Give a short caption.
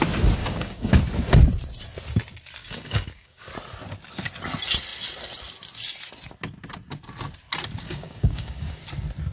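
Car keys jangling, with clicks, knocks and rustling as the key is handled and turned in a Volkswagen's ignition before a cold start. No engine is running yet.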